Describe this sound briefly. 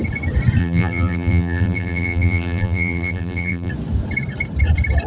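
Low engine and road rumble inside a moving car's cabin.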